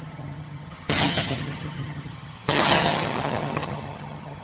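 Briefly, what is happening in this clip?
Black Cat Magnum artillery shells going off in sequence.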